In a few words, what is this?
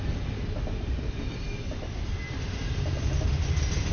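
freight train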